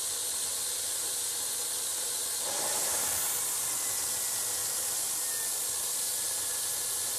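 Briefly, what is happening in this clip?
Homemade turbocharger gas turbine jet engine running steadily: a loud rushing hiss of air and combustion with a faint whine that drifts in pitch.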